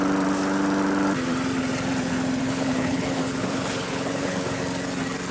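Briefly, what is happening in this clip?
Small 3.75 hp engine of a Weed Eater 22-inch gas push mower pull-started.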